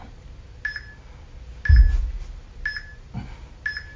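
Workout interval timer beeping once a second, with five short high beeps counting down to the start of an exercise interval. A low thump comes about one and a half seconds in.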